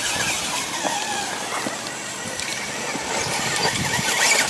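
Radio-controlled rock crawler's small electric drive motor whining, its pitch rising and falling with the throttle, as the tyres grind over rock and gravel. A sharp, louder knock comes about four and a half seconds in as the crawler clambers over a boulder.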